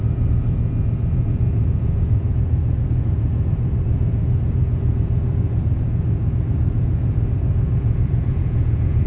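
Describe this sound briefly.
Steady low drone of a ship's engine, heard on board a river vessel under way, with a constant hum that holds the same pitch throughout.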